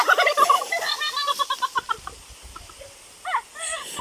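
People laughing in a quick burst of high, rapid cackles that dies down about two seconds in, with a short laugh again near the end.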